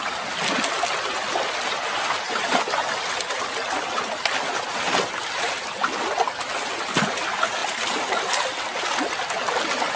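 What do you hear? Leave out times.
Gently moving water lapping and trickling without a break.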